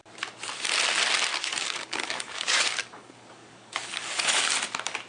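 Plastic carrier bag with wrapped sandwiches inside crinkling as it is handled, in two stretches with a short lull about three seconds in.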